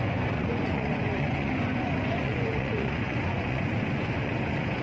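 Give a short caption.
Steady low engine-like rumble, like a vehicle idling nearby, with faint indistinct voices over it.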